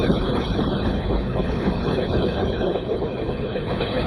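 Covered hopper cars of a BNSF freight train rolling past close by, a loud, steady noise of steel wheels running on the rail.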